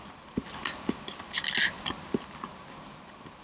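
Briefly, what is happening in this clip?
Scattered soft clicks, taps and scrapes of a cake server and fork on a plate as a slice of tiramisu cake is cut, lifted and pressed with the fork. Some quiet wet mouth sounds are mixed in, close to the microphone as in eating ASMR.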